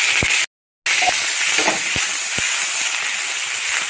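Sliced green chillies and curry leaves sizzling in hot oil in a frying pan for a tempering: a steady hiss with a few sharp clicks. The sound drops to dead silence for a moment just under a second in, then the sizzling resumes.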